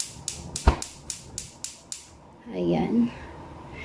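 Gas stove burner's electric igniter clicking rapidly, about four sharp clicks a second for roughly two seconds until the burner lights, with one louder low thump about a second in.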